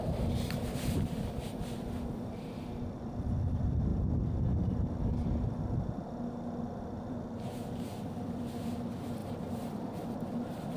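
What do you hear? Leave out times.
Outdoor ambience.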